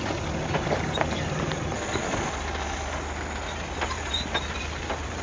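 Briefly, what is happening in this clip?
Off-road vehicle driving slowly over rocky ground: a steady low engine rumble, with tyres crunching over stones and scattered knocks as it jolts over bumps.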